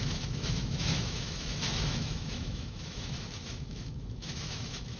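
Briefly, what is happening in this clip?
Hurricane-force wind and driving rain lashing a vehicle, with deep wind buffeting on the microphone and gusts that swell and ease.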